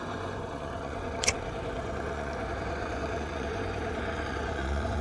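Outboard motor of a nearby fishing boat running steadily, its low rumble growing a little louder near the end, with one sharp click about a second in.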